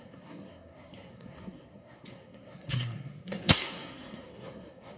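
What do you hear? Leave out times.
Freshly restored 6 HP tank-cooled Faribault stationary gas engine running hit-and-miss.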